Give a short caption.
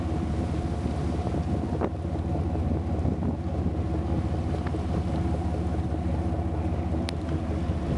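Engine of an aluminium gillnet fishing boat running steadily underway, a loud low drone that dips briefly a couple of times.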